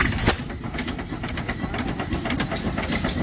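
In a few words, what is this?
hit-and-miss engine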